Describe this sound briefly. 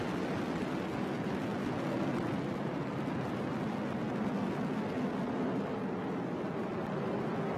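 Atlas V rocket climbing just after liftoff, its RD-180 main engine and two solid rocket boosters firing: a steady, unbroken roar.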